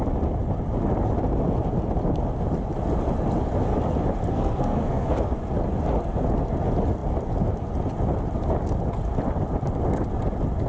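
Wind buffeting the microphone: a loud, steady low rumble that never lets up.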